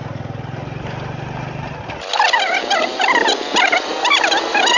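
A motorbike engine running with a low, steady hum. About two seconds in, the sound cuts abruptly to a louder, busy chatter of many high-pitched chirps and squeaks.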